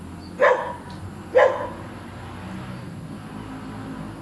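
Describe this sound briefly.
A dog barking.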